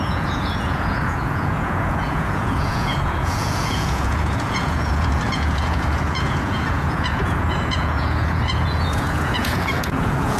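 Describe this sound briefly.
Outdoor lakeside ambience: a steady rushing background noise with many short, high bird chirps scattered over it, and waterfowl calls.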